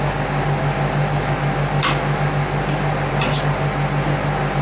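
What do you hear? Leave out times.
Metal spatulas clicking and scraping on the steel cold plate of an ice cream roll station, three short sharp strikes spread through, over a steady low hum.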